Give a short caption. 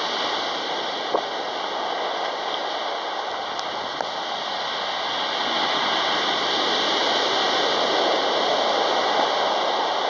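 Rough sea waves breaking and washing up a pebble beach, the surf rising and falling in slow surges.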